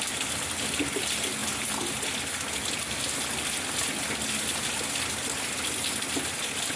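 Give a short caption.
Steady rain falling: a constant hiss of water with many small drop hits, unchanging throughout.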